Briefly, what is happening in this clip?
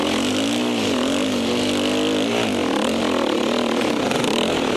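Dirt bike engine revving up and falling back over and over as it rides and changes gear, heard close up from a camera mounted on the bike.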